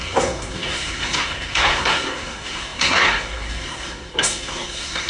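A handful of short rustling, sliding swishes of paper being handled, about one a second, as sheets are shifted or pages turned.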